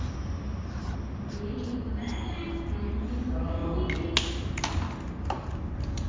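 A few light, sharp clicks and taps, spaced out over the latter half, over a low steady hum.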